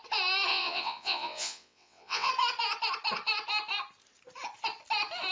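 A baby laughing hard, high-pitched belly laughs coming in long bursts separated by short pauses for breath.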